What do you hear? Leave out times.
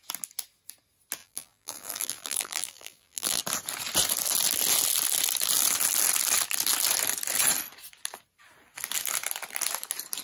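Clear plastic LEGO parts bags crinkling and rustling as they are handled and shuffled about, in several bursts.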